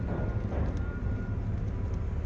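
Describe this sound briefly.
Steady low engine rumble.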